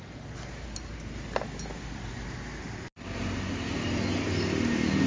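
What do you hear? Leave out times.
An engine running steadily in the background, a low hum, with a few light metal clicks from parts being handled.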